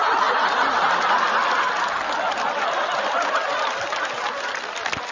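Studio audience laughing and applauding, breaking out suddenly right after a punchline and slowly dying down near the end.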